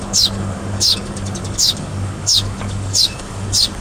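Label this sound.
sparrow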